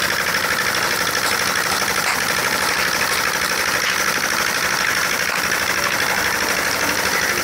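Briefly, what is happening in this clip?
An engine running with a steady, fast pulsing, and a few soft clicks over it.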